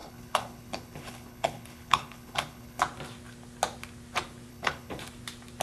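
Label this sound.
slime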